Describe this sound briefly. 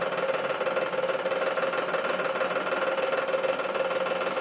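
Hydraulic press pump running steadily under load as the ram slowly crushes a thick steel tube: a loud, even machine hum of constant pitch, with no cracks or bangs from the metal.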